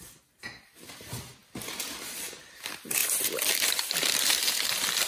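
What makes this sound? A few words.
paper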